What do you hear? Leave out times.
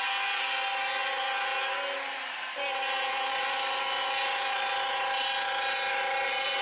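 Nathan K5HL air horn on a Union Pacific Tier 4 C45AH locomotive sounding for a grade crossing.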